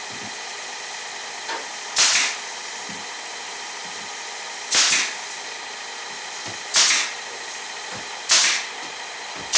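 A staple gun firing seven sharp shots into drywall to tack a panel in place, each with a brief hiss. The shots come irregularly, closer together near the end, over a steady hum.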